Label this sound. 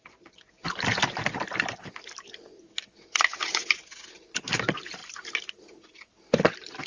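scrubbing brush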